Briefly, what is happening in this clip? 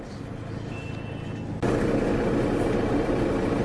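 Mercedes-Benz Citaro bus heard from inside the passenger saloon.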